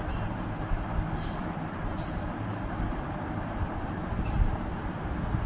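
Steady low background rumble with a faint hum, broken by a few faint clicks. A voice starts just before the end.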